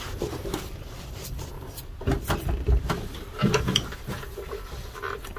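Handling noise: soft knocks, clicks and rubbing as the phone and a hand move about the breaker panel, loudest in two clusters about two and a half and four seconds in.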